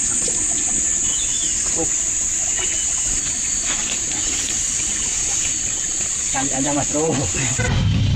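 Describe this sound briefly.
Steady, high-pitched drone of insects in tropical forest undergrowth.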